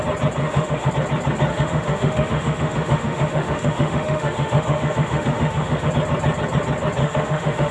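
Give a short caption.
A trawl fishing boat's engine running steadily with an even pulsing beat.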